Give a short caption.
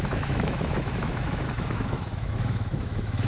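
Royal Enfield Himalayan's single-cylinder engine running at low speed with a steady rattle over it.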